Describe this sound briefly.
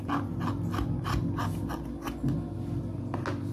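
Craft knife blade scraping and shaving a white slate pencil: irregular rasping scrapes and crisp little crackles as chalky flakes break off.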